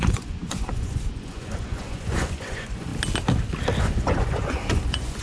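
Kayak paddle strokes: water splashing and dripping off the blades, with a few sharp clicks and knocks from the paddle, over a low rumble of wind on the microphone.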